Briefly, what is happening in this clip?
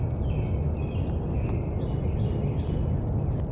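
Steady low wind rumble on the microphone.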